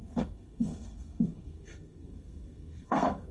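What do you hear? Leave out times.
Wrenches and small metal parts being handled and set down on a workbench.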